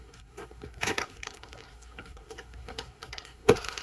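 Sharp plastic clicks and knocks as the Marshall Kilburn III's bottom panel is pried loose by hand, with a cluster of clicks about a second in and a louder single click near the end.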